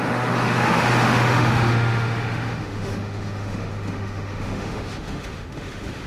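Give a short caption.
A short school bus driving past on a gravel road.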